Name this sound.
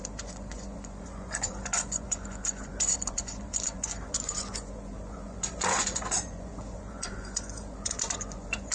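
lathe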